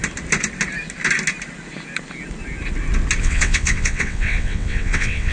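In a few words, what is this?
fish splash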